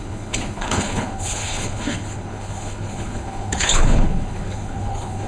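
A refrigerator door being opened with a click, things being handled inside, then the door shutting with a thud about three and a half seconds in, the loudest sound. A low steady hum runs underneath.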